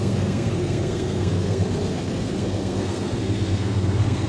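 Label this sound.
freight train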